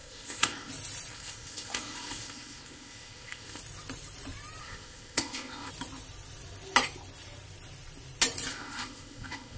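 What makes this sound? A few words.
spatula stirring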